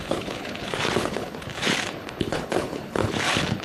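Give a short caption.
A 255-shot compound consumer (1.4G) fireworks cake firing: a rapid, continuous run of shots and bursts.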